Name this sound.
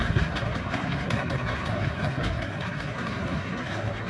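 diesel engine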